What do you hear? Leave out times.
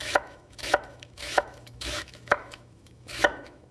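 Chef's knife slicing a red onion into long slices on a wooden chopping board: a steady run of knife strikes on the board.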